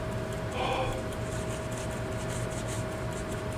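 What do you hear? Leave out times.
Mappin and Webb carriage clock movement ticking fast and evenly, under a faint steady hum.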